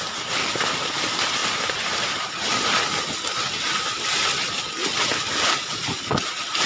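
Leaves and stems rustling and swishing as people push on foot through dense fern and shrub undergrowth, with one sharp click about six seconds in.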